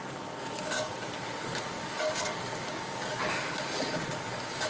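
A few soft, scattered clicks and rustles of a plastic oxygen mask, its bag and tubing being handled and pressed into a metal deployment container, over a faint steady hiss.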